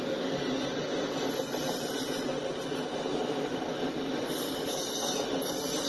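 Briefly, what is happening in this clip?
Autorack freight cars rolling past: the steady noise of steel wheels running on the rails.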